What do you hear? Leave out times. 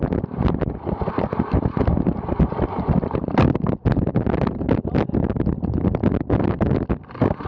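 Wind buffeting the microphone of a bike-mounted action camera while riding a cyclocross bike over bumpy grass, with many sharp rattling knocks from the bike jolting over the ground.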